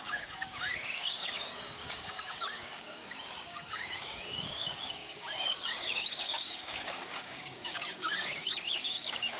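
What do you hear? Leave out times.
Radio-controlled off-road trucks' motors whining as they drive around a dirt track, the high-pitched whine rising and falling again and again with the throttle.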